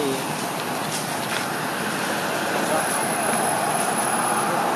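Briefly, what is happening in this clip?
Steady rushing noise that grows slightly louder, with no clear single event in it.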